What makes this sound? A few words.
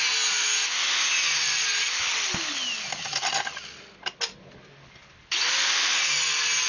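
angle grinder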